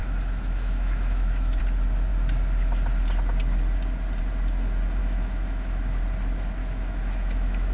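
Dodge Charger SRT-8's 6.4-litre HEMI V8 idling steadily, a low rumble heard from inside the cabin while the car waits.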